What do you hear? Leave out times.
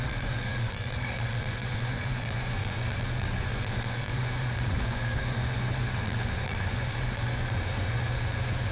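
Motors and propellers of a small Altitude 2.0 quadcopter drone whining steadily, recorded up close by its own onboard camera, over a constant low hum.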